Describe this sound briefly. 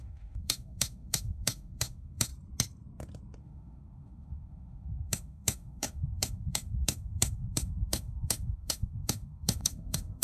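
Tent stakes being tapped into stony ground.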